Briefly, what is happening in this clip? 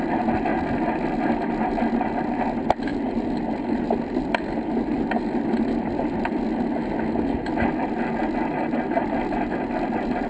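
Steady rumbling noise from a camera travelling along a brick-paved path: wind on the microphone and wheels rolling over the paving, with scattered small clicks.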